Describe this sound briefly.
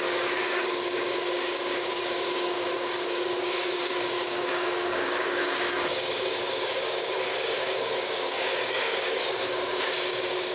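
Abrasive blast cabinet in use: the compressed-air blast nozzle hisses steadily as it strips paint off a metal motorcycle part. The hiss shifts in strength a few times, over a steady hum.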